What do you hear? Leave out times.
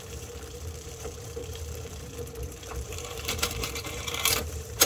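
Drivetrain of a Shimano Dura-Ace AX road bike turning in a stand: the chain runs with a steady whir, broken about a dozen times by sharp clacks and short rattles as the front derailleur shifts the chain between the chainrings.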